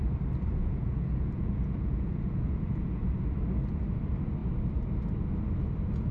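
Airbus A321 taxiing, heard from inside the cabin: a steady low drone of the engines and rolling gear, with a few faint ticks.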